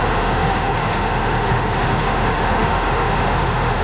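Steady engine and road noise of a military vehicle heard from inside its cab while it drives.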